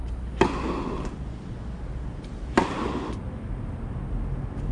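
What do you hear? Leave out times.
Tennis ball struck back and forth with rackets in a rally.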